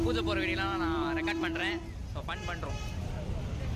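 Busy street traffic of motorbikes and auto-rickshaws, a steady low rumble under many voices, with a long steady tone that stops about halfway.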